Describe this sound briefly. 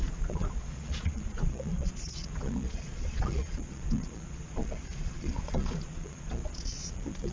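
Scattered knocks and clicks of tackle and handling in an inflatable PVC boat as a hooked fish is reeled in, over a low rumble.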